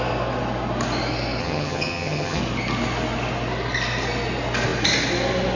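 Badminton rally: several sharp racket hits on a shuttlecock, a second or more apart, with short high squeaks of court shoes on the floor between them. A steady low hum runs underneath.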